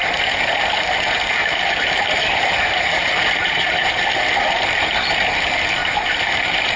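Steady underwater noise of a swimming pool recorded beneath the surface: an even hiss with no distinct events.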